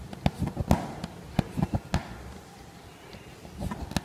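Aari hook needle piercing fabric stretched taut on an embroidery frame while working a zari chain stitch: sharp, irregular clicks and taps, the loudest about a second in.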